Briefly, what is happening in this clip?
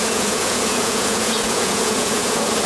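Dense, steady buzzing of a strong honeybee colony, a hum of many bees at once.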